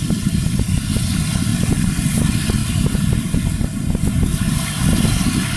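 Low, uneven rumble of a harbour tug's engines carrying across the water, with faint irregular ticking over it.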